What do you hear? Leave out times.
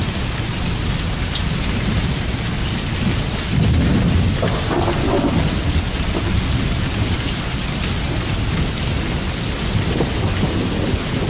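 Steady heavy rain with rolling thunder.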